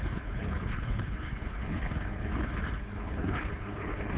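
Mercury 135 hp 2.0-litre V6 outboard on a speedboat running flat out at a steady pitch, with water and wind rushing past the hull. A couple of sharp slaps near the end as the hull hits the chop.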